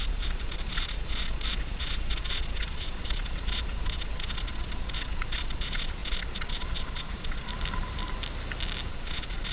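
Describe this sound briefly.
Underwater sound picked up by a Water Wolf fishing-line camera in the water.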